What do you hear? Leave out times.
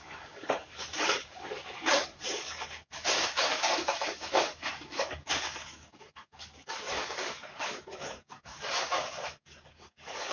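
Latex modelling balloons being twisted and handled by hand, the rubber rubbing in irregular bursts with short pauses between.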